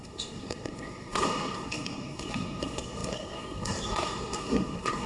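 Badminton rally: rackets striking the shuttlecock in sharp cracks every half second or so, the loudest about one and a half seconds in, with short squeaks of shoes on the court floor between hits.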